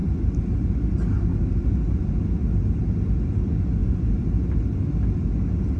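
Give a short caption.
Cabin noise of a Boeing 737-800 landing, heard from a seat over the wing: a steady rumble of its CFM56 engines and airflow on final approach.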